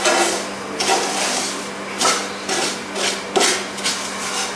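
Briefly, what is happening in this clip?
Wooden spatula stirring and scraping semolina roasting in ghee in a nonstick frying pan, in irregular strokes, over a steady low hum.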